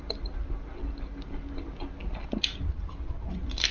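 Close-miked eating sounds: chewing with small wet mouth clicks, and a couple of louder bites in the second half.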